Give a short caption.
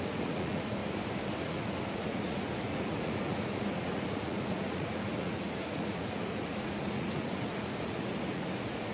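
Heavy thunderstorm rain falling in a steady, even hiss, with no thunderclaps.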